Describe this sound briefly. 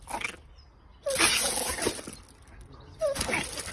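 Three bursts of scuffling on loose gravel, each with short, high, falling yelps from a small dog.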